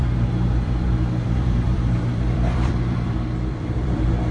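Steady low background hum with a few even low pitches, room tone of a workshop with no distinct event; a faint soft rustle a little past halfway.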